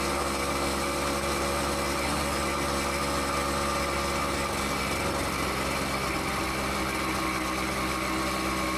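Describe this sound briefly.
Honda MB50's 49 cc single-cylinder two-stroke engine and exhaust running steadily under way.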